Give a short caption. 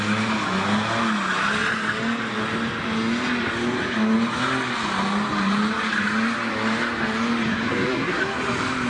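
A car drifting, its engine held at high revs that rise and fall with the throttle while the tyres squeal continuously.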